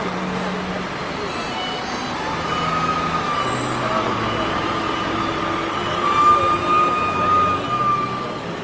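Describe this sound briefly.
Busy city street: traffic noise and the chatter of a passing crowd.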